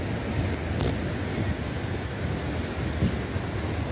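Steady wind noise on the microphone over the rush of a flood-swollen river, with one sharp click about a second in.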